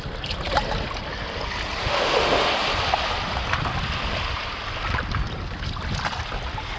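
Wind buffeting the microphone over water sloshing around a small fishing boat. A louder hissing rush comes about one and a half seconds in and lasts a second or so.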